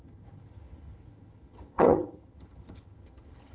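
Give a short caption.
Hands working inside a cardboard box to get a packed speaker out: a few knocks against the box.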